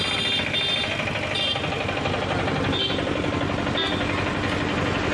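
Bajaj Maxima auto-rickshaw engine running at idle with a rapid, even clatter.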